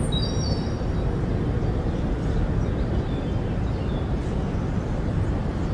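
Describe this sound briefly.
Outdoor town ambience: a steady low rumble of distant traffic.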